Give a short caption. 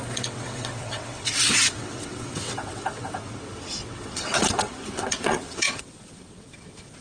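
A few sharp metallic clinks of a 17mm wrench against the oil strainer screen cap under the Honda Ruckus / Zoomer 50 engine.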